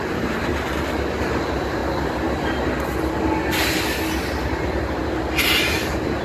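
Norfolk Southern diesel locomotives rolling by beside a double-stack container train, with a steady low engine and rail rumble. Two short bursts of hiss come about three and a half and five and a half seconds in.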